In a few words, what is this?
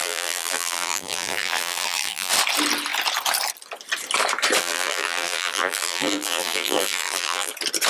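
food packaging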